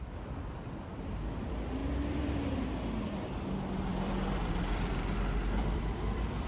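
City street traffic with a bus passing close by: tyre and engine noise swells over a few seconds, carrying a low engine hum that shifts in pitch.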